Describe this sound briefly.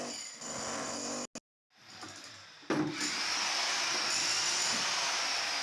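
Corded electric demolition hammer breaking up a concrete floor.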